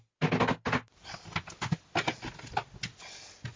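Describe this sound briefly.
Irregular knocks and clacks of melamine-faced fibreboard wardrobe panels being handled and pressed together, some sharp and loud, others small taps.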